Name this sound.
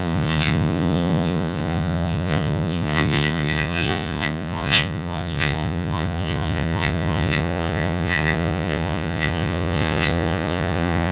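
metal parts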